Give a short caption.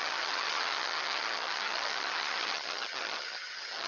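Loud rush of wind over a camera mounted on a model glider in flight. It thins out briefly several times.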